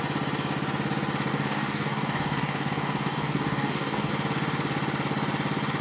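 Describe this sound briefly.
Gasoline engine of a Woodland Mills HM130MAX band sawmill running steadily at a constant speed as the saw head travels along the rail.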